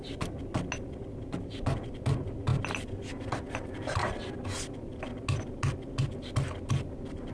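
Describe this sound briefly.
Pestle pounding garlic and ginger in a stone mortar.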